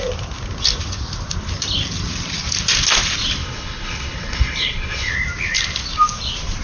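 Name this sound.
pigeon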